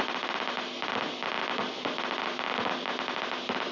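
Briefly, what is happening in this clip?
Audio recording of a single neuron's electrical activity played through a small portable speaker: a crackle of rapid pops, each pop one action potential as the neuron fires, coming in irregular clusters over a steady hiss.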